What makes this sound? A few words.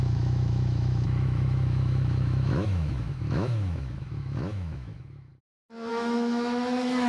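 motorcycle engine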